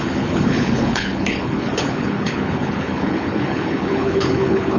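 A few faint, sharp clicks and taps from handling the phone chest-mount harness, scattered over a steady background hiss.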